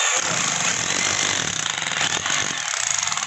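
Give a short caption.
Corded electric rotary hammer with a chisel bit hammering into the base of a wooden tree stump, chipping away the wood.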